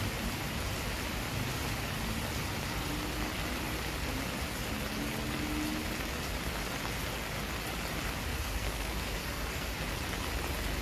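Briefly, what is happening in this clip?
Steady rain falling on a wet concrete driveway and garden foliage, splashing on the pavement.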